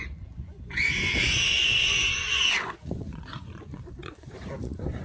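Warthog squealing in distress, seized by a predator. One high squeal cuts off just after the start, then a long high-pitched squeal of nearly two seconds begins about a second in, followed by fainter cries over a low rumble.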